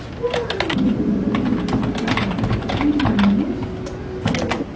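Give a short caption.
Typing on a computer keyboard: runs of quick key clicks with short pauses between them, over a low tone that wavers up and down.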